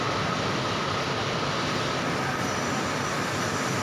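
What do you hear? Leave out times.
Engine of a Mercedes-Benz intercity coach running steadily at close range, with a faint steady high whine over it.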